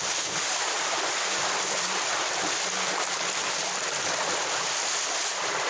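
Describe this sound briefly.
Water rushing and spraying along the hull of a Laser SB3 sportboat planing downwind, a loud steady hiss mixed with wind buffeting the microphone.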